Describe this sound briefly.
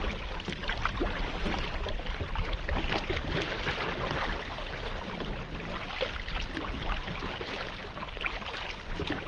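Water lapping and trickling against the hull of a plastic kayak moving along under paddle, with small splashes and drips and a low wind rumble on the microphone.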